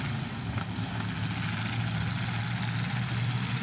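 Demolition derby car engines running loudly and steadily, with a broad noisy hiss over them.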